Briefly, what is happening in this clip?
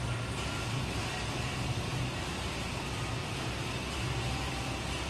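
Air-resistance exercise bike's fan whooshing steadily as it is pedalled.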